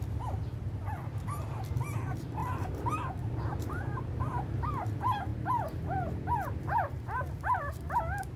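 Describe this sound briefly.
Newborn puppies whimpering and squeaking as they suckle from their mother.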